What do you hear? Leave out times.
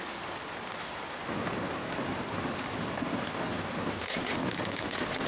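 A metal spoon stirring and clinking in a stainless steel mug of tea.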